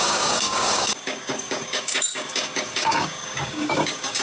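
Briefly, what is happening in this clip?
Metal lathe cutting a cast-iron truck brake drum.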